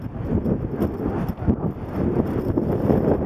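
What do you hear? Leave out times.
A car driving through town: steady engine and road noise, swelling and easing as it moves off and picks up speed, with wind buffeting the microphone.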